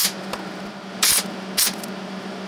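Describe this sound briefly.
MIG welder laying a string of short tack welds on thin sheet-steel floor and flange pieces: brief crackling bursts at irregular intervals.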